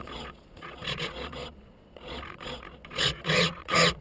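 Footsteps crunching on packed snow: a few scattered crunches, then a quick, regular run of about four near the end, roughly two or three a second.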